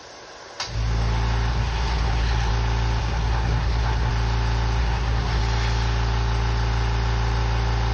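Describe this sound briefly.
Airbrush air hissing softly in short spells.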